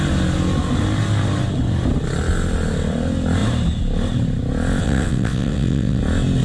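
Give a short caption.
Two-stroke dirt bike engines revving hard under load on a steep, rutted climb.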